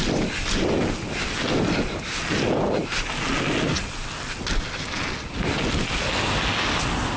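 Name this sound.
wind noise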